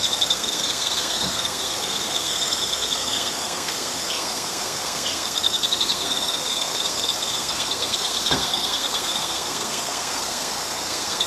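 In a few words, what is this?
cricket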